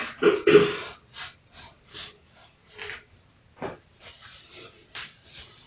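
Hands handling a raw salmon fillet on a plastic cutting board, turning it over and rubbing seasoning in: a run of short soft scuffs, with a louder rough burst about half a second in. A little after three and a half seconds in comes one sharper rip as a paper towel is pulled off the roll.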